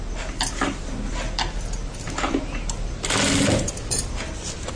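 Sewing a folded fabric strip onto a blouse neck at an industrial sewing machine: soft handling of the cloth with light clicks, and a short louder burst of stitching a little past three seconds in.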